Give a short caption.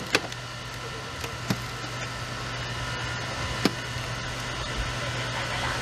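Power unit of hydraulic rescue tools (spreaders and cutters, the jaws of life) running steadily while a crashed minivan's door is cut and spread, with repeated cracks and snaps of metal and glass giving way.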